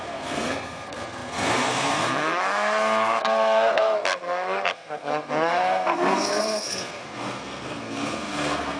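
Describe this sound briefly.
Nissan SR20VE two-litre four-cylinder engine in an off-road buggy revving hard under load on a steep hill climb.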